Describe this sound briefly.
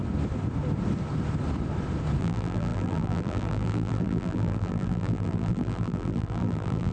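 Steady drone of a boat under way, its engine running, with wind buffeting the microphone.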